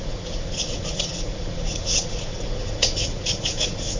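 Scissors snipping black paper: a run of short, crisp snips at an uneven pace, coming quicker in the second half.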